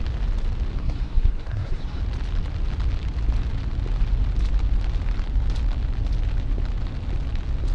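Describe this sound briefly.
Rain on a city street.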